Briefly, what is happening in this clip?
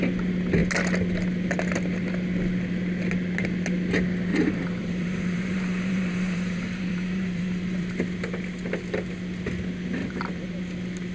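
Steady drone of a running engine, with scattered knocks and clanks from work at the wrecked car.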